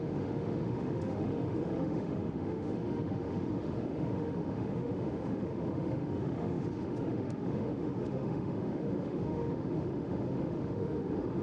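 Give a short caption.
Steady cabin roar of an Airbus A320-214 on final approach, heard from a seat over the wing: its CFM56 engines and the rush of air over the airframe, with a steady hum running through it.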